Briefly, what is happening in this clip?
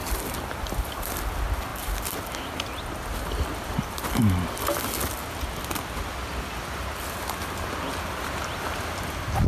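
Footsteps through dry grass and twigs, with wind rumbling on the microphone.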